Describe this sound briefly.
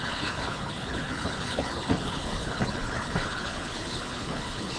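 Passenger train running along the line, heard from aboard the train hauled by steam locomotive 60103 Flying Scotsman: a steady rumble and hiss, with irregular clicks and clatter from the wheels over the rail joints.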